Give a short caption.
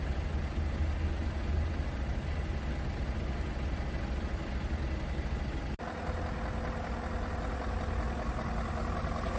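Scania R520's 16-litre V8 diesel idling steadily.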